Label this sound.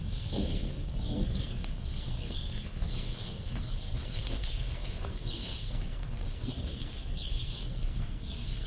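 ambience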